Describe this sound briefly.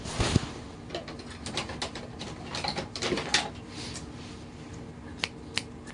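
Thinning shears snipping through a puppy's head coat: irregular short, crisp clicks.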